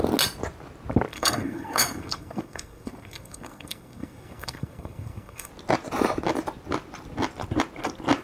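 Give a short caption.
Close-miked eating sounds: swallows of water, soup slurped from the bowl, chewing with crunchy bites, and sharp clicks of metal chopsticks against steel and ceramic bowls, coming in irregular bursts.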